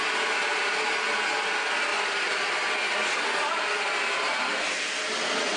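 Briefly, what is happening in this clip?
Dyson Big Ball Animal canister vacuum cleaner running steadily, its motor whining with a rush of suction as the floor head is pushed back and forth over a shaggy rug, dipping briefly a couple of times.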